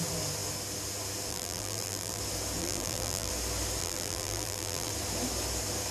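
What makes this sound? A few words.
washing machine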